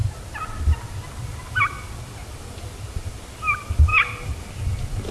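Wild turkeys calling: several short, separate calls, the last two close together a little past the middle.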